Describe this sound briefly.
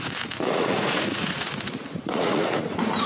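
Magnus Fireworks 'Midnight Howling' 500g 35-shot cake firing: a continuous run of launches with crackling tails and sharp burst reports.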